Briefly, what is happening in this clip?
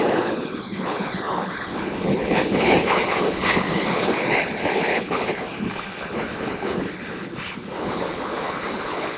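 Harbor Freight gravity-feed hand-held blast gun spraying regular baking soda on compressed air against a steel wheel, soda blasting off dirt and rust.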